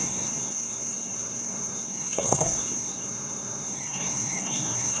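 Crickets and other insects giving a steady, high-pitched drone, with a few short chirping notes about two seconds in and a quick run of them near the end. A brief rustle about two and a half seconds in.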